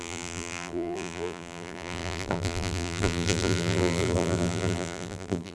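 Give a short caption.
Black marker scratching softly over a paper pattern as its outline is traced, with a few faint taps.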